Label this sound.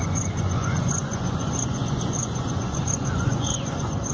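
insect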